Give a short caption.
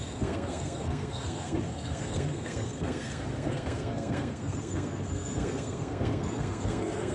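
Narrow-gauge train carriages rolling along the track, heard from aboard: a steady rumble and clatter of the wheels.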